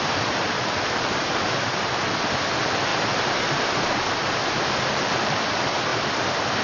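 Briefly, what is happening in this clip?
Waterfall cascading down a rocky, stepped rock face: a steady, unchanging rush of falling and splashing water.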